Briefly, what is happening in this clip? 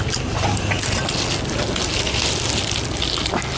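Wet chewing and lip-smacking from people eating roast duck, with many scattered small clicks and knocks over a low steady hum.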